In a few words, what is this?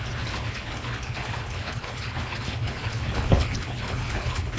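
clocks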